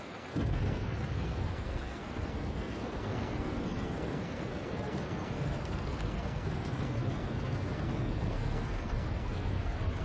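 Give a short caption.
Steady rain.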